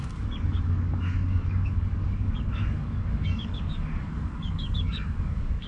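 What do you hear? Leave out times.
Domestic chickens clucking, many short repeated calls, over a steady low rumble.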